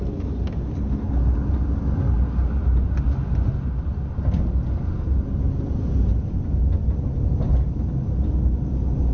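Steady low rumble of a moving car's road and engine noise, with a few faint clicks.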